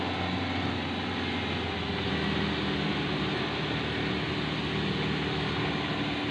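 Offroad jeep's engine running steadily at low revs, heard close up from the cockpit as the jeep crawls along a dirt track.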